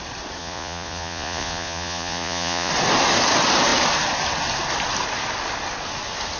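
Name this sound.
rushing noise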